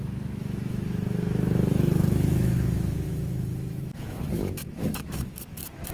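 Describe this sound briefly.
Stick (arc) welding on the stripped threaded end of a steel shaft, building up metal over the worn threads.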